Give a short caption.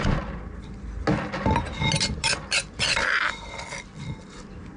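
A wooden pestle knocks a few times in a clay mortar.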